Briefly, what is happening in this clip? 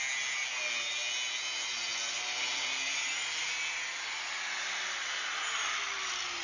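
Small angle grinder with a cutting disc slicing through the steel tubes of a Triumph T300 frame's rear subframe.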